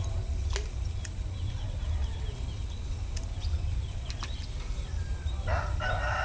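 A rooster crows once, a harsh call of about a second, a little past the middle. Small birds chirp in quick runs throughout, over a steady low rumble.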